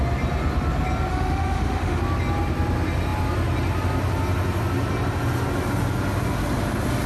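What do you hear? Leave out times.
Metra commuter train passing close by: diesel locomotive engine rumbling steadily with the running noise of the bilevel cars' wheels on the rails, and a few sharp clicks along the way.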